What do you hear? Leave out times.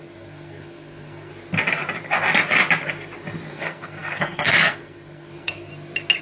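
A spoon stirring stock cubes dissolved in hot water in a ceramic mug, clinking against the sides in short bursts.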